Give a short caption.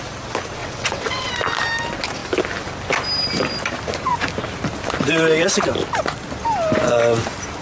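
A shootout recording played back from a recording wristwatch.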